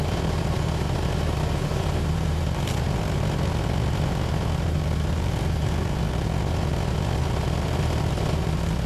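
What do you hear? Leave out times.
Tractor engine running steadily with a low, even drone as the tractor plows snow, heard from a camera mounted on the tractor.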